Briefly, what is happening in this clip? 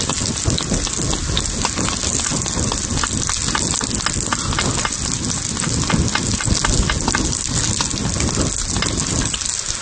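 Oil sizzling steadily in a cast-iron skillet as potato halves and vegetable pieces fry over a wood fire, with scattered crackles from the burning wood.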